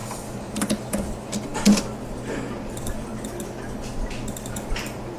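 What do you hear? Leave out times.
Computer keyboard keys and mouse buttons clicked at irregular intervals as drawing commands are entered and objects are selected.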